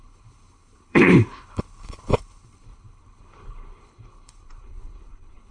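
A single short, loud cough from the reciter about a second in, in a quiet small room, with a faint click near the end.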